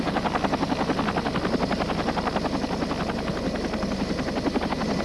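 Boeing Vertol CH-46 Sea Knight tandem-rotor helicopter running close by, its rotor blades giving a steady, fast, even chopping.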